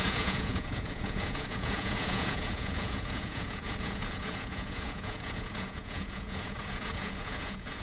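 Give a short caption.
Motorcycle engine running with wind rushing over the microphone while riding.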